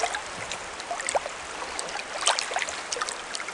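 Light rain falling on a lake's surface: an even hiss with scattered small drips and plinks.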